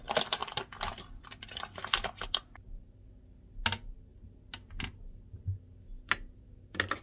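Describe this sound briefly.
Kitchen scissors snipping and clicking through a coiled blood sausage, with tongs clinking.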